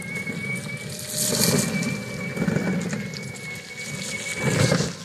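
Electric ride-on toy car driving on wet concrete: a steady high-pitched motor whine over tyre noise, the whine dropping away near the end.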